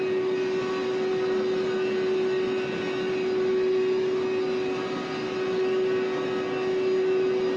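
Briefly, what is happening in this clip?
Hoover SteamVac Wide Path carpet cleaner running, its motor giving a loud, steady whine with an even rushing noise beneath.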